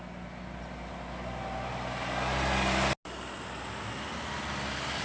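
A motor vehicle driving by, its hum growing louder until the sound cuts off abruptly about three seconds in; after that, a quieter steady outdoor background.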